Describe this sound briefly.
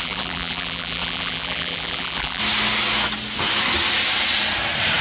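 Truckmount carpet-cleaning wand spraying hot water and sucking it back up off the carpet: a steady loud hiss of spray and vacuum airflow, with a steady low hum underneath.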